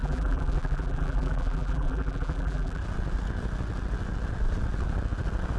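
Steady background rumble and hiss with no speech, even throughout with no distinct events.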